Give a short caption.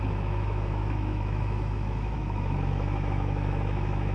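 JCB 3DX backhoe loader's diesel engine running steadily while the machine works through deep mud.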